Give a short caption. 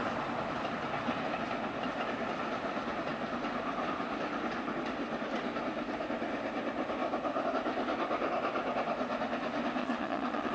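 Ex-S&DJR 7F 2-8-0 steam locomotive No. 53808 working a goods train past, its exhaust mixed with the rattle of the wagons over the rails.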